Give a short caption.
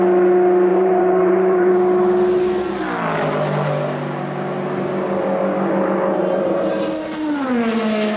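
Endurance race cars, Le Mans prototypes and Porsche GT cars, at full throttle.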